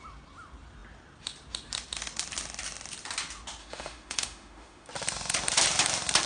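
BB guns firing: scattered sharp shots starting about one and a half seconds in, then a dense, rapid burst of clicks lasting about two seconds near the end.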